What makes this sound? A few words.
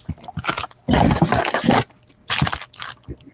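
card packaging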